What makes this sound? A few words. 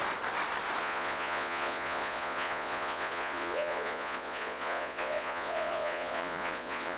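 audience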